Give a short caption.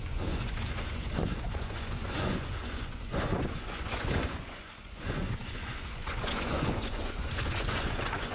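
Wind noise buffeting an action camera's microphone on a downhill mountain bike at speed, over the rumble of the knobby tyres on the dirt trail, with frequent rattles and knocks from the bike over bumps.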